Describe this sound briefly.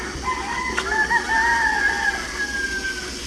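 A rooster crowing.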